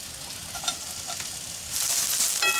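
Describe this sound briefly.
A knife chopping on a plastic cutting board.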